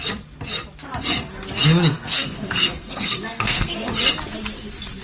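A white chicken beating its wings while held in the hand, giving a quick series of sharp rustling flaps, about two or three a second.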